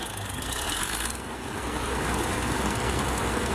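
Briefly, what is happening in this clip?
Heavy diesel engines running, from a Komatsu D60P crawler bulldozer and trucks.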